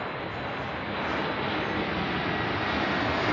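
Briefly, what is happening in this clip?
Jet airliner flying low overhead on its approach, its engine noise growing steadily louder, with a faint high whine over a deep rumble.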